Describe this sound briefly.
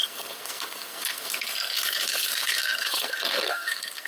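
Scattered clinks and clicks of chopsticks against dishes while someone eats fried chicken (karaage) and chews.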